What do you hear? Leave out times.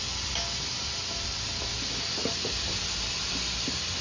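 Diced onions and mushrooms sizzling steadily in a hot stainless steel frying pan.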